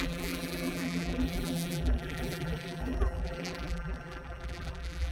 Maybachufer, weekly market - cleanup after market
weekly market at maybachufer, berlin, 13.06.2008, 19:50. after the market, workers scratching resistant dirt from the streets with iron rakes.
13 June 2008, 19:50